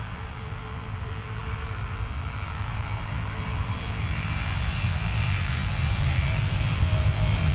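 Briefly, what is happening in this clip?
Jet engines of a KLM Airbus A330-200 (General Electric CF6 turbofans) on landing. The roar starts faint and grows steadily louder as the airliner nears and passes.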